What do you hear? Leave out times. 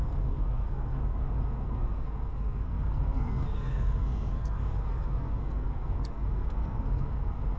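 Ford Sierra XR4x4 heard from inside the cabin while cruising at about 70 mph, the engine at around 2,500 rpm: a steady engine drone with road noise.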